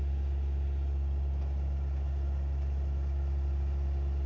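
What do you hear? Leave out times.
Dyna SC-16 firewood processor running, its engine and hydraulics humming steadily.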